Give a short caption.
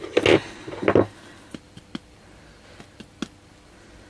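Scattered light taps and knocks of a small stamp and ink pad being handled and pressed onto paper on a tabletop.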